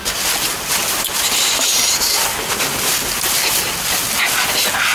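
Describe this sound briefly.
Footsteps crunching and rustling through dry grass and brush.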